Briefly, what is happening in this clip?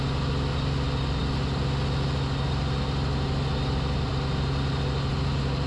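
Helicopter in flight: a steady drone of engine and rotors, a strong low hum with several steady tones above it.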